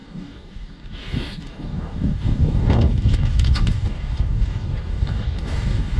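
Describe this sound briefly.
Handling noise from a tangled nylon gill net being pulled and cut away from a fish in an aluminium boat: rustling with scattered knocks. Wind rumbles on the microphone throughout, and a few brief low-voiced mutterings come in.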